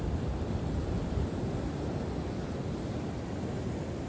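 Steady wind rumble on the microphone over the wash of ocean surf.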